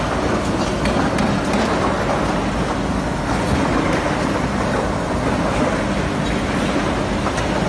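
Automatic soldering robot and its production-line machinery running: a steady mechanical whir and hum with scattered light clicks.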